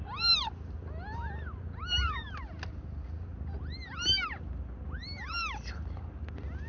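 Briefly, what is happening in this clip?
Newborn kittens mewing.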